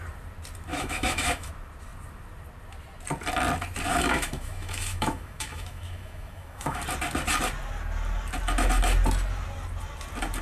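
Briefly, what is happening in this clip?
A small plastic toothbrush-handle lure body being worked by hand against an abrasive, in short irregular bouts of rasping strokes with pauses between them.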